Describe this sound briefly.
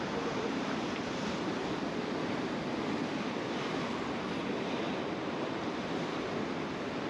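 Ocean surf washing steadily against the shore, a continuous rushing wash with no break.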